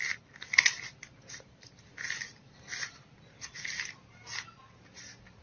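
A 3x3 Rubik's cube being scrambled by hand. Its plastic layers are twisted again and again, giving about a dozen short, irregular clicking rasps.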